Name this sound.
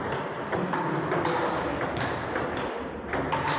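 table tennis ball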